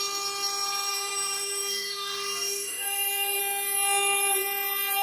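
Stone CNC router spindle cutting a jade workpiece held in a rotary-axis chuck, with water coolant spraying on the cut: a steady whine of several pitched tones over a high hiss.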